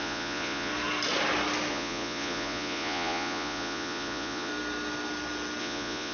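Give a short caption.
Steady electrical hum in a large gymnasium hall, with faint voices in the background and a few sharp knocks.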